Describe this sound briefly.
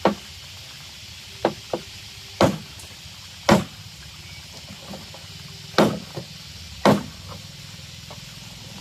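Chopping with a blade, sharp single strikes.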